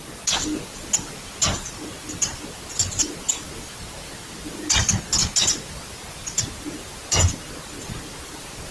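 Computer keyboard keys clicking in short, irregular runs as code is typed, with a few sharper, louder clicks among them.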